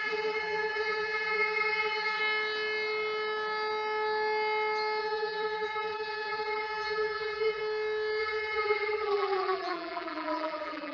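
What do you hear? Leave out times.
Civil defense warning siren sounding during a siren test.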